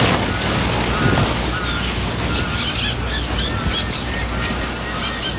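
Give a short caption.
Outdoor field ambience: a steady hiss with birds chirping now and then.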